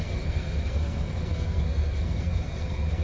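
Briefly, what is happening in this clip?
Diesel engine of a MAN crane truck running steadily while it powers the truck's crane lifting a heavy armoured-car hulk, with a faint steady whine above the low rumble.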